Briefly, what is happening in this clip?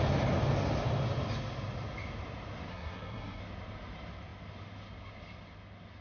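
Freight train of pocket wagons rolling away along the track.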